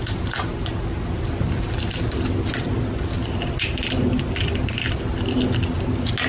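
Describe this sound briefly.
Shell of a hard-boiled egg being peeled by hand: small crackles and ticks of the shell cracking and lifting away.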